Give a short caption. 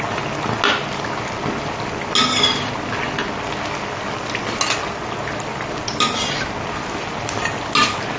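Oil sizzling steadily as batter fritters deep-fry in a steel wok, with sharp clinks and scrapes of a metal spatula against the wok, some ringing briefly.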